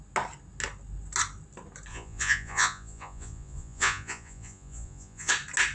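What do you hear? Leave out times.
Metal fork scraping and tapping against the plastic of a hand-cranked chopper while scooping out minced chicken: irregular sharp clicks.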